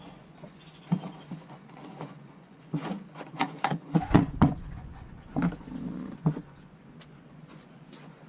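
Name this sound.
power tool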